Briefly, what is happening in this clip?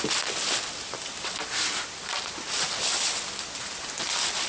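Boots stepping and shuffling through dry fallen leaves and spruce boughs, rustling, broken by half a dozen sharp knocks.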